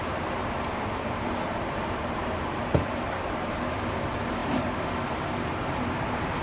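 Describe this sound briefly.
Steady faint background hiss with a few small clicks and taps.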